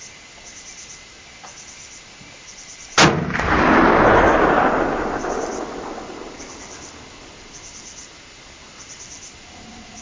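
A single .30-06 rifle shot about three seconds in: a sharp crack followed by a rolling echo that swells and fades over the next few seconds.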